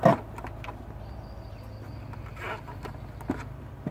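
A zip tie being threaded through the latch of a plastic battery backup enclosure: scattered plastic clicks and taps, the loudest about half a second in, over a steady low background hum.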